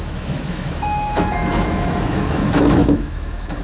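Commuter train's door-closing chime, two falling notes, then the sliding doors shutting with a loud rush and thud about two and a half seconds in, followed by two sharp clicks near the end, over the steady low hum of the standing train.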